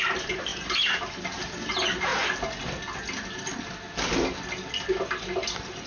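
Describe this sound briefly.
Kitchen tap running into a stainless steel sink, with repeated splashing and wing flutters as budgerigars bathe under the stream, and budgie chirps among them.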